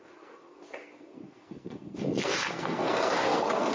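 A sliding glass patio door rolling open along its track: a rushing, scraping slide that starts about two seconds in and grows loud near the end.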